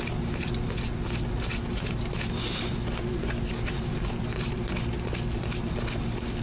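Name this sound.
trading cards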